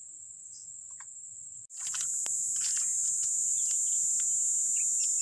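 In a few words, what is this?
insects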